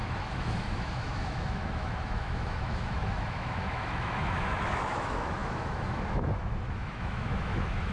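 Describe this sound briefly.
Road traffic: several motor vehicles pass one after another, each swelling and fading, over a steady low rumble.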